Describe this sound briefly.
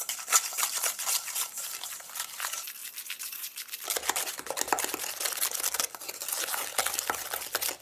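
Wooden slotted spatula beating egg yolks and sugar in a stainless steel bowl: fast, continuous scraping and clicking against the metal.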